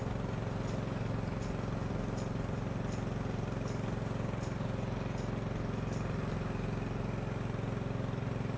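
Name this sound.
engine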